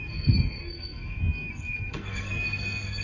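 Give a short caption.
Passenger train coaches rolling slowly past, their wheels squealing on the rail in a steady high-pitched tone over a low rumble.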